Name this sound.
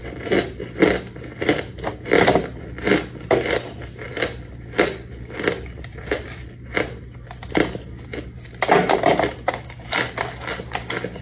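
chalk crunching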